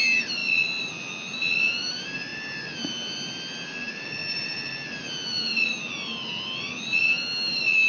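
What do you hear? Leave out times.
Buzzer driven by an Arduino as a home-made theremin, its pitch set by a photoresistor.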